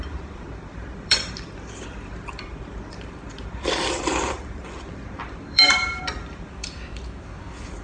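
Noodles being slurped once, about three and a half seconds in, between utensils clinking against a ceramic bowl: a ringing clink early on and a louder, sharper ringing clink about five and a half seconds in.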